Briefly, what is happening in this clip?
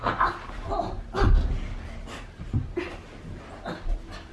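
Two young children wrestling on a carpeted floor: short, irregular bursts of panting, grunts and squeals, with an occasional low thud.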